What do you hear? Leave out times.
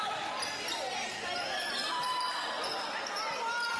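A basketball dribbled on a hardwood gym floor during play, with players' and spectators' voices and shouts going on throughout, reverberating in a large gymnasium.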